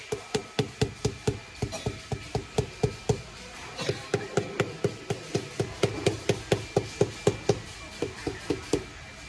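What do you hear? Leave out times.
A rubber mallet tapping 30x30 cm ceramic floor tiles down into a sand-cement mortar bed to seat and level them.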